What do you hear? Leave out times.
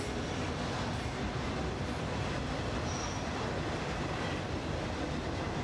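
Autorack freight cars rolling past: a steady rumble of steel wheels on rail.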